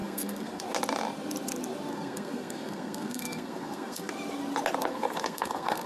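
Clicks and clacks of a folding bicycle lock being handled: its hinged links are shifted in the hands and a mounting bracket piece is fitted to the lock body. A few single clicks early, then a quick run of sharper clicks about four and a half to five and a half seconds in.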